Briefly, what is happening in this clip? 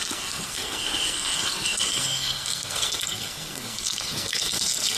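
Food-preparation sounds: scattered knocks and clinks of utensils.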